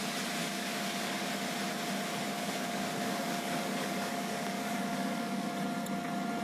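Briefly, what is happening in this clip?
Steady machine drone with a constant whine.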